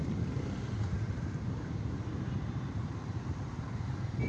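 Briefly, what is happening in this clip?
Small motorcycle engine running at low speed in slow city traffic, with the rumble of surrounding cars and motorcycles.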